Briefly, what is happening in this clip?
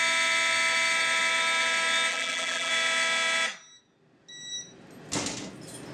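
Fire alarm test board with several notification appliances sounding together, the system put into alarm from a pull station: one loud continuous, steady alarm tone.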